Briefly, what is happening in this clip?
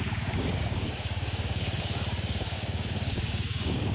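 A vehicle engine running steadily as it moves through floodwater.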